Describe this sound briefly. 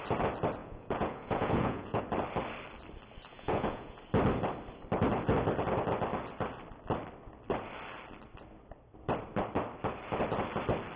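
Low-noise 1.4G consumer fireworks firing as a barrage.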